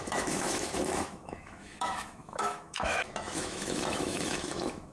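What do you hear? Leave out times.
A metal spoon clinking and scraping against a stainless steel compartment meal tray, with chewing in between.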